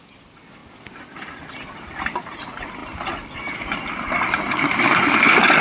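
A child's bicycle rattling and clicking as it rides up close on a dirt track, growing louder from about two seconds in.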